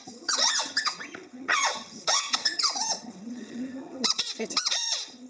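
Rubber squeaky ball (JW Pet iSqueak) squeaking over and over as a dog chomps on it, in quick clusters of short squeaks that rise and fall in pitch.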